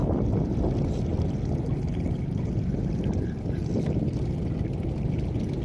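Steady low rumble of wind buffeting the microphone aboard a boat on open water.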